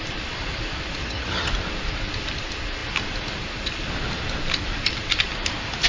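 Computer mouse and keyboard clicks from someone working at a computer: a few scattered clicks, then a cluster of several quick clicks in the second half, over a steady faint hiss.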